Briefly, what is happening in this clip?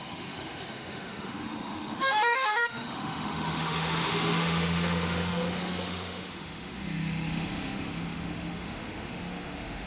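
Diesel engines of old Mercedes-Benz NG-series trucks running and pulling away in road traffic.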